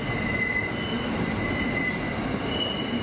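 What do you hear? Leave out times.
Empty coal hopper wagons rolling past, their steel wheels rumbling steadily on the rails.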